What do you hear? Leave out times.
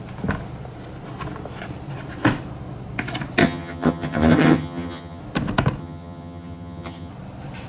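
Plastic pet carrier being handled.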